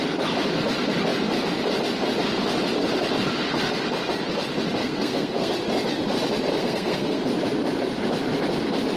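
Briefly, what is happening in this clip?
Passenger coaches of a departing PKP Intercity express rolling past, a continuous rattle and rumble of wheels on the track that gets gradually louder.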